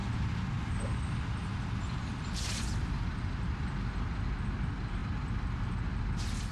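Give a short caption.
Steady rumble of city street traffic heard from high above the street.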